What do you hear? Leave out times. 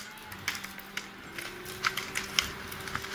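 Steady hum of a Larix 3T cable yarder working.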